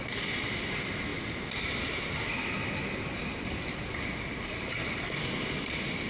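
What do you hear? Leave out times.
Badminton rally.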